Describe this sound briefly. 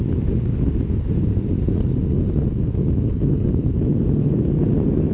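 Wind buffeting a motorcycle-mounted camera's microphone at motorway speed, over a steady low drone of engine and road noise.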